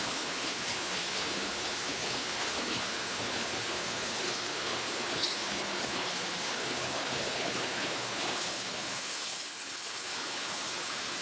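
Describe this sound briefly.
Automatic car wash tunnel running: a steady rush of water spraying onto a car while rotating brushes and their motors work.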